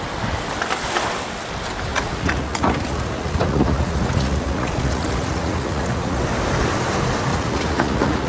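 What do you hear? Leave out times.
Mountain bike ridden at race pace, heard from a camera on the bike: wind buffeting the microphone over tyre noise.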